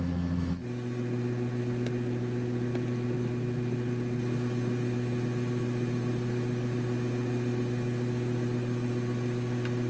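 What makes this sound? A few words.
machine hum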